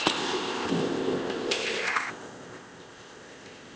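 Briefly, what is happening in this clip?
Table tennis rally.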